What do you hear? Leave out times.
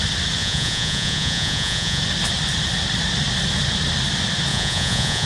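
A steady chorus of forest insects: one constant high-pitched drone that does not change, over a low background rumble.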